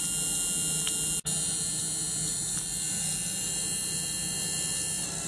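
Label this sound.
ultrasonic cleaner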